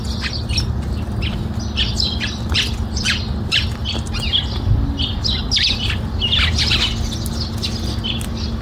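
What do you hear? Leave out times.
Eurasian tree sparrows chirping continuously, a flock giving many short, high chirps.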